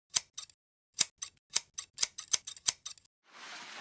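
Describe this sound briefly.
Scissors snipping.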